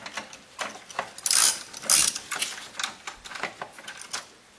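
Socket wrench ratcheting in a run of quick, irregular clicks, with a couple of louder rasps about two seconds in, as a 10mm fastener at the car battery is turned.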